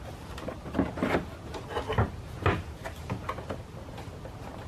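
Plastic engine cover being set down and fitted over the engine, then the oil filler cap put back on: a few hollow knocks about one and two-and-a-half seconds in, followed by lighter clicks.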